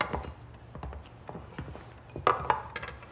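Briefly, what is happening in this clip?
A scattered series of sharp clicks and knocks, like small household objects being handled, in a small room.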